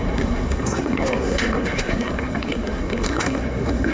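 Scattered light clicks and taps of small plastic food packaging being handled and opened by hand.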